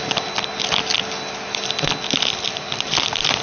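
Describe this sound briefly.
Vacuum cleaner hose with no attachment sucking up shell fragments, plastic beads and bits of straw from carpet: repeated bursts of crunching, crackling rattle as the debris is pulled through the hose, over the steady suction rush and hum of the vacuum motor.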